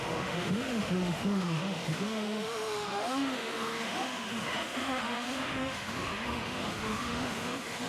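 Several 1/5-scale gas RC trucks' small two-stroke engines revving and easing off as they race, their pitches rising and falling over one another.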